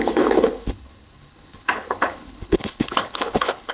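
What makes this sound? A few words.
handling sounds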